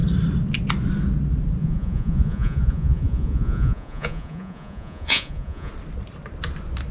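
Light clicks and taps of small brass engine parts being handled and fitted together, with one sharper click about five seconds in. A low rumble underneath stops about halfway through.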